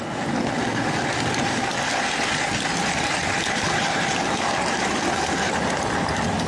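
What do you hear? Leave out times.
S-gauge model train running: the small Flyonel Docksider switcher's motor and gears whirring steadily, with the wheels rattling over the track, heard from a camcorder riding on the flat car it pushes.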